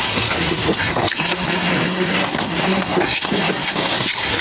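Close-miked chewing and lip-smacking: wet smacks and clicks come quickly, one after another, as stewed beef nose is eaten by hand. A low steady hum runs underneath from about a second in until about three and a half seconds.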